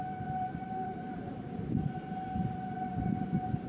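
A steady, unvarying tone like a distant siren, held for several seconds with a short break about halfway through, over soft handling noise and a sharp thump about two seconds in as hands press a vinyl rim-strip sticker onto a motorcycle wheel rim.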